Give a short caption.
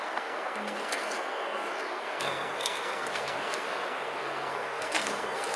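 Split firewood being set onto a burning campfire in a metal fire pit: a few scattered sharp wooden knocks and crackles.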